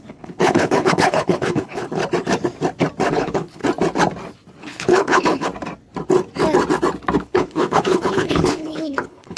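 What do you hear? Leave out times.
Plastic drum wall being sawn through by hand: rapid back-and-forth rasping strokes in runs with short pauses.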